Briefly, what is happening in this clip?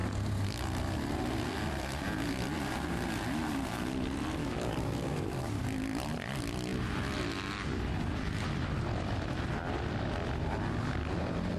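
Several motocross engines, sidecarcross outfits and solo off-road bikes, running together on a dirt track, their revs rising and falling as they accelerate and back off.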